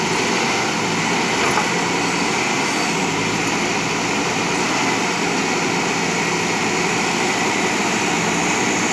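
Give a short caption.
JCB backhoe loader's diesel engine running steadily while its backhoe arm digs.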